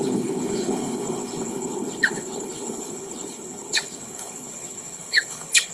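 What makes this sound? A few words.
insects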